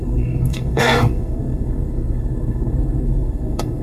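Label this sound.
breath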